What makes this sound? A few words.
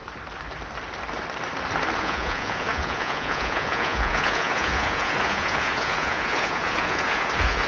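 applause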